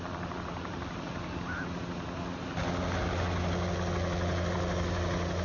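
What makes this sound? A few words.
helicopter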